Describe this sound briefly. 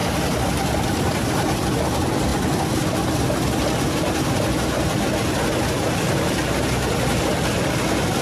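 Case IH 2388 combine running steadily while threshing sunflower: a constant diesel engine and machinery noise with a low hum underneath.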